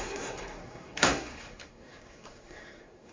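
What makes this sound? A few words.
thump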